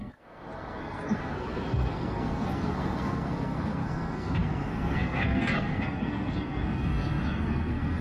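Steady wind and road rumble on the microphone of a camera carried on a moving bicycle. The sound briefly drops out about half a second in, and a few light knocks and rattles come around four and a half to five and a half seconds in.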